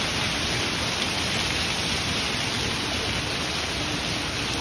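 Heavy downpour of rain, with water pouring off a roof edge onto the wet ground: a steady, even hiss.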